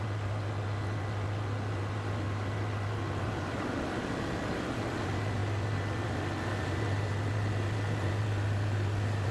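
Detroit V8 supercharged diesel generator running at a steady low drone, now loaded by the induction furnace it powers, with a faint steady high whine over it. It grows slightly louder over the second half.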